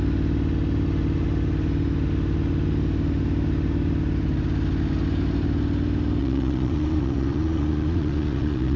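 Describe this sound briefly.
Aprilia RSV4 Factory's V4 engine running under way with a steady note.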